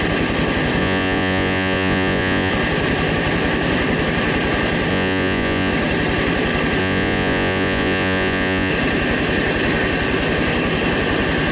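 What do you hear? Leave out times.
Mobile rice milling machine running steadily, a continuous mechanical drone with a steady high whine, as milled rice pours out of its outlet.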